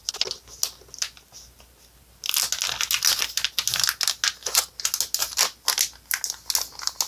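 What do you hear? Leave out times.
Thin plastic bags being handled and folded by hand, rustling in irregular bursts with short pauses.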